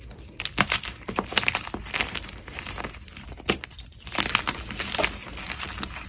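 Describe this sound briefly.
Pieces of dyed and plain gym chalk crunching and crumbling up close, in an irregular run of crisp cracks and powdery crumbles.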